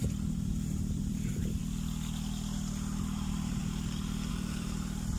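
An engine or motor running at a constant speed, a steady low hum that does not change.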